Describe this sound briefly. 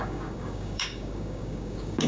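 Irregular metallic clicks and clacks of a stainless steel drop T-handle lock being worked by hand: the handle, key cylinder and rear latch linkage clicking as they are turned and moved.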